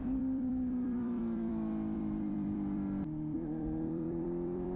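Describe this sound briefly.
Benelli 600i's inline-four engine being ridden hard: its pitch climbs under acceleration and falls back again and again.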